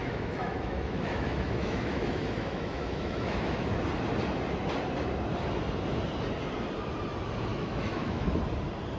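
A New York City Subway R160 train pulling into an underground station and rolling alongside the platform: a steady rumble of steel wheels on rail with rail-joint clicks, and a faint high wheel squeal near the end.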